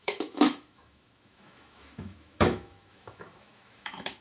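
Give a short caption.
Plastic chemical bottles, a funnel and a measuring jug being handled and set down on a counter. There are a series of separate knocks and clicks.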